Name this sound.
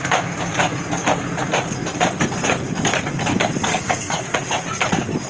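horse hooves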